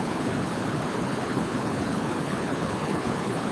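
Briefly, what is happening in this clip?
Water pouring over a concrete dam spillway and churning in the fast river below: a steady, unbroken rush of water.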